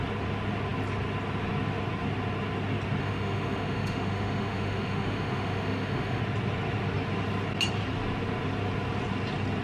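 Steady background hum in a small kitchen, with a few light clinks of a metal spoon and fork on a plate as fish is picked apart, one sharper clink about seven and a half seconds in.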